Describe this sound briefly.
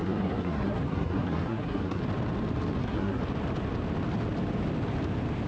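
Onboard sound of a single-seater race car's engine under load at racing speed, its pitch climbing slowly through long pulls, with wind noise on the microphone.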